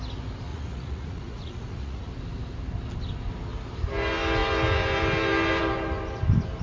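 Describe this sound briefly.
Diesel freight locomotive approaching with a low steady rumble.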